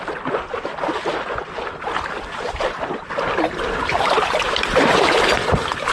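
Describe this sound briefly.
Water sloshing and splashing as a person wades through shallow marsh water in chest waders, with reeds brushing against him.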